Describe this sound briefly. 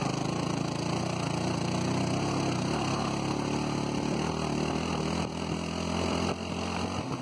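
Motorcycle engine running at cruising speed with wind rush over the microphone.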